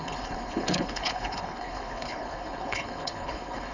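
Antique Vienna wall clock movement ticking, with one much louder knock about a second in.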